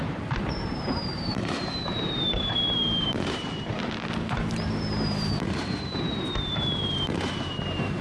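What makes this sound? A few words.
fireworks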